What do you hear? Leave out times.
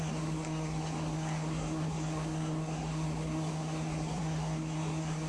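Car engine and road noise heard from inside a car moving at highway speed: a steady, loud drone.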